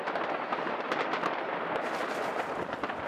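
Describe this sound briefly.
Dense, continuous crackling and banging of many fireworks and firecrackers going off at once, with no pause.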